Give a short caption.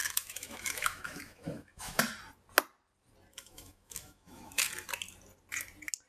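Brown hen's eggs being cracked one after another and their shells broken apart over a glass mixing bowl: a string of sharp cracks and crunchy shell crackles.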